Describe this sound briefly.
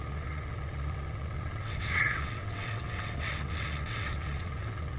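Snowmobile engine idling steadily.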